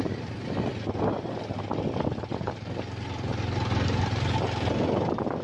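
Motorcycle running along a rough dirt mountain road: a steady low engine drone with road and wind noise over it, swelling a little about three and a half seconds in.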